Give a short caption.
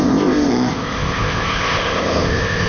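Yamaha YZ125's two-stroke single-cylinder engine under way, its pitch rising and dropping back again and again as the throttle is worked and gears are shifted.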